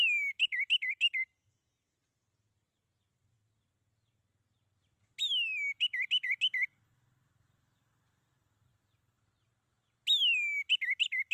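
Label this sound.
thrush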